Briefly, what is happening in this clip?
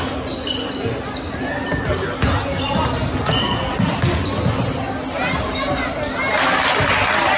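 A basketball being dribbled on a hardwood gym floor during a game, with repeated bouncing thuds and people's voices echoing around the gym.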